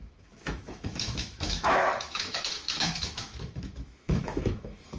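German Shepherd whining, yelping and barking in short outbursts, with the loudest bark about two seconds in: the excited noise she makes over a torch light she is trying to catch.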